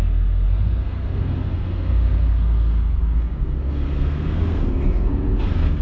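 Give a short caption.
Low, steady traffic rumble heard from inside a car's cabin while stopped in traffic.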